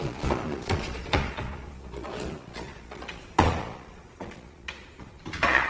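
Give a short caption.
Kitchen clatter: an irregular run of knocks and bumps from cupboards and a cooking pot being handled at the stove.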